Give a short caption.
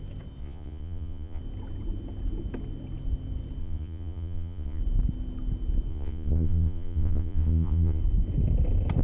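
Knocks and thumps on a bass boat's deck over a steady low rumble, with a faint steady high whine throughout.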